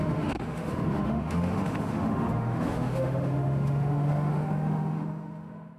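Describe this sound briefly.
1994 Nova Bus Classic transit bus's Detroit Diesel engine running.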